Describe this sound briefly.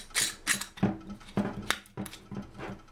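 Kitchen clatter as cookware and utensils are handled around a skillet on the stove.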